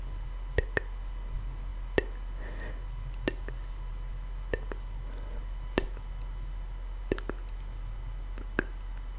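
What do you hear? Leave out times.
Close-miked wet mouth sounds: scattered tongue and lip clicks, one or two at a time with short pauses between them, over a faint low hum.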